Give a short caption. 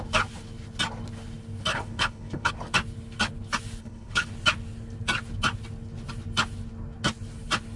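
Cooking utensils, a metal spatula and wooden chopsticks, tapping and scraping against a metal wok while rice vermicelli is tossed and stirred.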